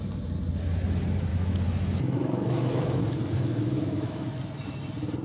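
Steady low rumble that changes abruptly about two seconds in to a steadier low hum, with one short high squeal about four and a half seconds in.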